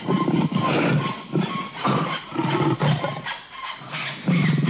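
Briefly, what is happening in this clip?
Tiger roaring and growling in a run of loud, rough, pulsing calls that start abruptly.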